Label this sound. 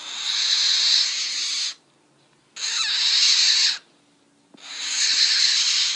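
animal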